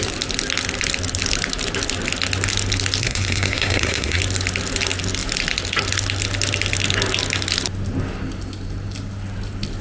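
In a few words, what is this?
dripping water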